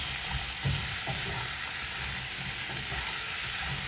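Chopped onion and red bell pepper sizzling in oil in a stainless steel pan, stirred with a silicone spatula. A steady sizzle runs under irregular soft scrapes of the spatula against the pan.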